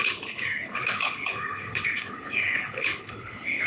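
Irregular small clicks and ticks as a plastic hook is pushed between the plastic pegs of a rubber-band bracelet loom, catching and lifting the rubber bands.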